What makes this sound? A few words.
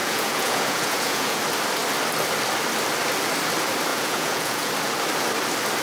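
rain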